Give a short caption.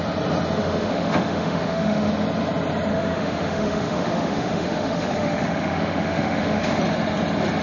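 Diesel engines of a Hitachi excavator and a loaded dump truck running steadily, with a few faint knocks.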